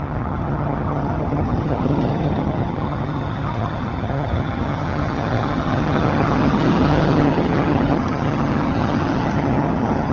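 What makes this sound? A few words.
van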